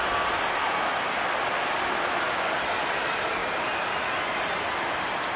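Steady ballpark crowd noise from the stadium stands, an even wash with some applause in it.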